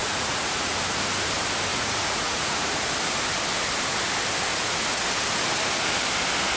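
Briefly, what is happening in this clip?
Steady rushing hiss of a large fountain's water jets and spray, growing slightly louder.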